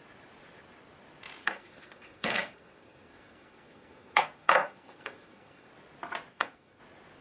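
Small hard clicks and knocks of a screwdriver, screws and plastic parts being handled on a tabletop while taking apart a laptop's underside: six or so short clinks, some in quick pairs.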